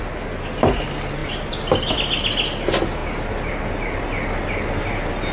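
Four soft footsteps about a second apart over a quiet background, with a bird chirping in a string of short, quick, falling calls.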